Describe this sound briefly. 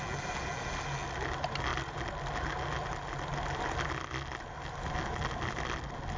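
Steady rush of wind and road noise on a bicycle-mounted camera moving at racing speed in a criterium pack, buffeting and rumbling unevenly.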